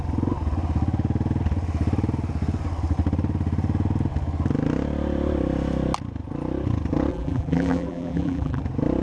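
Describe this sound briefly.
Honda CRF230F dirt bike's single-cylinder four-stroke engine running on the move, the throttle opening and closing.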